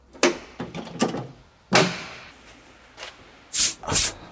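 A truck's battery-box cover being latched shut: a few small clicks, then one sharp snap about two seconds in. Near the end come two quick whooshes, the loudest sounds here.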